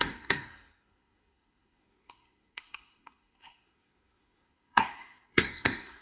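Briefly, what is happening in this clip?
A wooden spoon and utensils knocking against a stainless steel mixing bowl.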